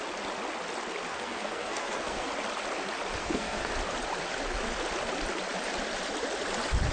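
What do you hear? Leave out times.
Shallow stream rushing over rocks in a steady riffle.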